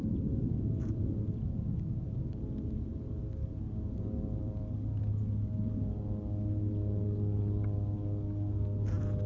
Mariánské Radčice, Tschechische Republik - Meadow near Libkovice
Unknown crackling in the beginning(ants?), then a powered glider starts to spin around.